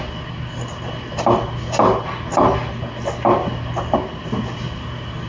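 A plastic fidget spinner knocked against a wooden tabletop: five or six light, sharp knocks, about half a second to a second apart, starting about one and a half seconds in.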